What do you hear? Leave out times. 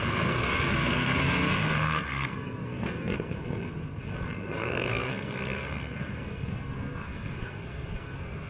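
A field of racing ATV engines revving.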